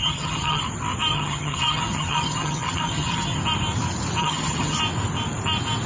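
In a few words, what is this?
tree frog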